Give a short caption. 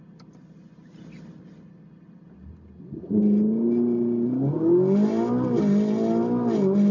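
High-performance car's engine heard from inside the cabin.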